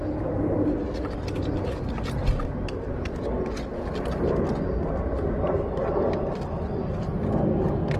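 Yellow plastic toy shovel stirring thick wet mud in a glass bowl, with irregular scraping and clicking against the bowl's sides, and faint bird chirps behind it.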